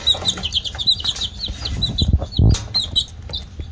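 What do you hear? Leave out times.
Baby Polish chicks peeping: many short, high chirps in quick runs, with a few dull knocks.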